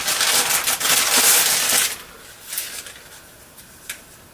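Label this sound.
wrapping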